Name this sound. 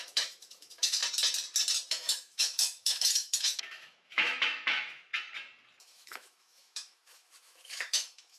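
metal parts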